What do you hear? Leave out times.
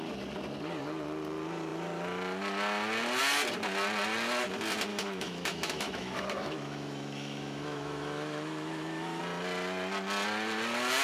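Hyundai Genesis Coupe race car's engine heard from under the car at speed, its pitch repeatedly falling and rising as the driver comes off and back on the throttle through corners.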